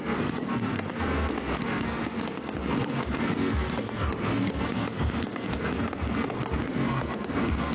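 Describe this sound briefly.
Display fireworks fired in a rapid barrage: a dense, continuous string of bangs and crackles, with no pause.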